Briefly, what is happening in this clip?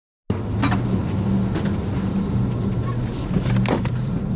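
Knocks, clatter and scrapes of a metal display stand and cardboard potato bin being handled, over a steady low electrical hum.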